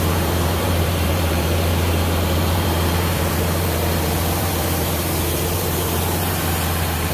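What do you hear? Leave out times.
Heavy diesel engine running steadily at a constant speed: a deep, even drone with no change in pitch, over a wash of steady noise.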